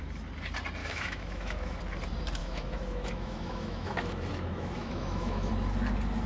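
A small hand brush scratches and taps as sand is swept off brass Stolperstein plaques set in the pavement. Underneath is a low steady rumble that swells about five and a half seconds in.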